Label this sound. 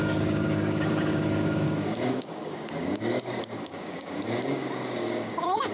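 screwdriver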